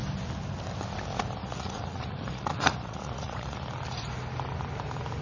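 A steady low hum, with a few light clicks and rustles of the camera being handled close to grass and rocks.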